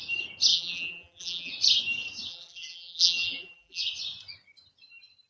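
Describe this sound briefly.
Small birds chirping, short high chirps repeated over and over with brief gaps.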